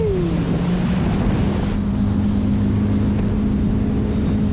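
Motorboat engine running steadily at cruising speed, a constant low hum over the rush of water and wind noise on the microphone aboard the boat.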